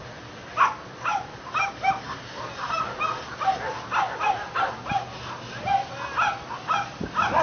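A dog barking repeatedly in short, sharp barks, about two a second, starting about half a second in.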